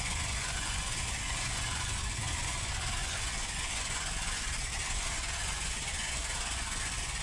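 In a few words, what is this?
hand winch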